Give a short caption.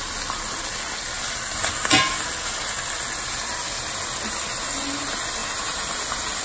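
Beef liver frying in oil in a metal pan, a steady sizzle.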